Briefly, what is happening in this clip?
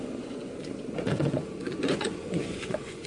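Low hum inside a slowly moving car.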